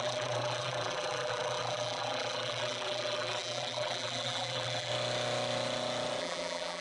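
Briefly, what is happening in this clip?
Vertical milling machine cutting a flat on a shaft held in a dividing head: a steady motor hum with a hiss of cutting on top.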